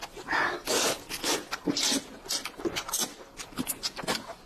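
Noodles being slurped and chewed up close: an irregular run of short, noisy sucking and smacking mouth sounds.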